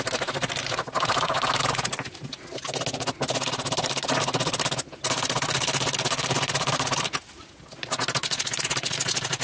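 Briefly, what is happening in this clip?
Razor blade scraping the surface off a wooden plane handle.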